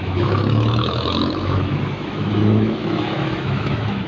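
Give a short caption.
Road traffic on a city street: cars and motorcycles passing close by, the engine noise swelling several times as vehicles go past.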